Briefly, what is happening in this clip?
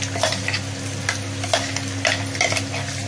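Brinjal and potato pieces frying in a pan as the added masala is stirred in, with a dozen or so sharp clicks and scrapes of the spoon against the pan over a steady low hum.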